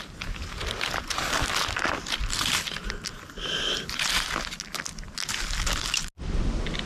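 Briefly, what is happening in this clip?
Dry leaf litter rustling and crunching as hands rummage through it, picking up small hard lumps.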